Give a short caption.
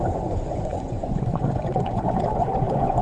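Muffled underwater ambience picked up through a GoPro Hero3's waterproof housing: a steady low wash of water noise.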